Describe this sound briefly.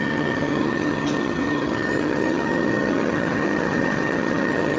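Hoover Deluxe Model 66 upright vacuum cleaner running while pushed across a tiled floor.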